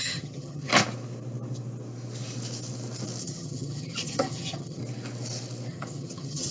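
Trading cards and their packaging being handled: soft rustling and crinkling with a few sharp clicks, the loudest about half a second in, over a steady low hum.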